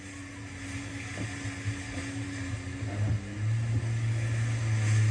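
Jet ski engine running at speed, a steady low drone over the rush of water and spray. The engine grows louder about three seconds in.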